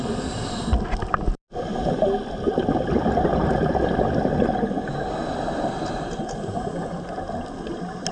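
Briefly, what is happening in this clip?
Underwater sound of a scuba diver's breathing through a regulator.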